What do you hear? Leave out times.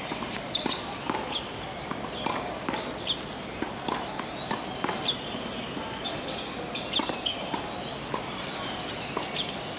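Tennis balls being struck by rackets and bouncing on the court, sharp pops and thuds at irregular intervals, with footsteps and voices in the background.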